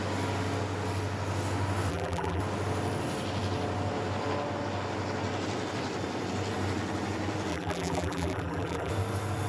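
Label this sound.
diesel locomotive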